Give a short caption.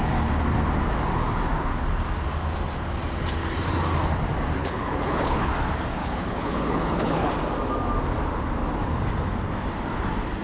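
Street traffic heard from a moving bicycle.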